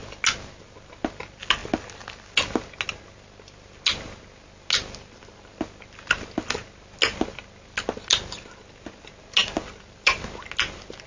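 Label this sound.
spoon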